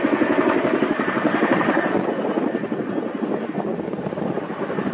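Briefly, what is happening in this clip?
CH-47 Chinook tandem-rotor helicopter flying close overhead, its rotors beating in a rapid, steady chop.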